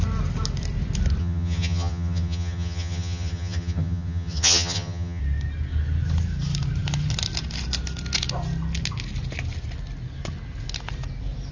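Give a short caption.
Dry leaf litter rustling and crackling as a hand rakes and turns it over, in scattered irregular crackles and clicks.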